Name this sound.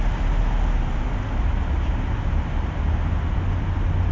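city ambience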